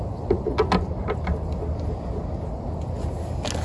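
A few light clicks and taps as check-valve plugs are handled and set into the valve ports of a CAT pressure washer pump head: a quick cluster of about five about a second in and one more near the end, over a low steady rumble.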